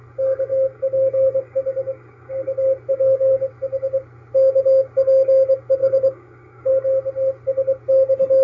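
Morse code (CW) from the maritime coast station KPH received on a shortwave SDR: a single mid-pitched tone keyed in dots and dashes over faint band hiss and a low hum. It is the station's automated marker and call, here sending 'DE KPH UPH KPH QSX'.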